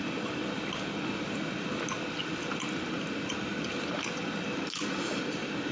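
A person chewing a mouthful of soft filled pancake, with faint mouth clicks about once a second and one sharper click about four and a half seconds in.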